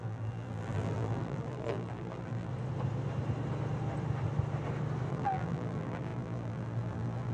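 Dodge Power Wagon pickup's 345-horsepower Hemi V8 running steadily at low speed as the truck crawls over rock.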